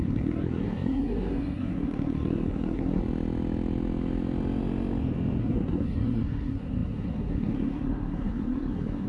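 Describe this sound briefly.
Honda CRF300L's single-cylinder four-stroke engine through a Yoshimura RS-4 full exhaust, heard from the riding bike.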